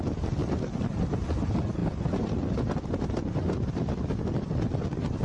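Wind buffeting the microphone over the steady road and engine noise of moving vehicles, a loud, rough rumble.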